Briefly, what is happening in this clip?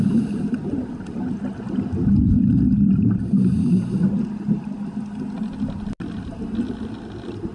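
A scuba diver's exhaled air bubbling out of the regulator, heard underwater through the camera housing.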